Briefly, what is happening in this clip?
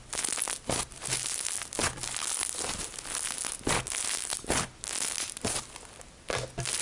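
Soft white snow butter slime being squeezed and pressed between two hands, giving quick runs of small clicks, pops and crackles.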